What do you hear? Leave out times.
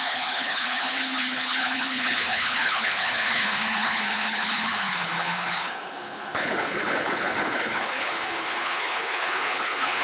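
Small nitro model engines on radio-controlled micro-pulling tractors running flat out while pulling a weight sled, a high, buzzing note much like a chainsaw.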